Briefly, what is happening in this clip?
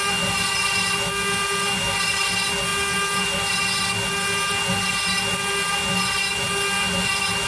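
Homemade CNC router carving a wood relief with a fine engraving bit.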